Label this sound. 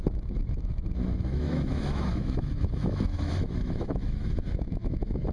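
UTV engine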